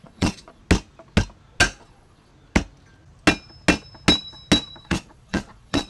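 Heavy metal cleaver striking lemongrass stalks on a thick wooden chopping block: about a dozen sharp knocks, roughly two a second, with a short pause a little before halfway. Several of the later strikes leave the blade ringing briefly.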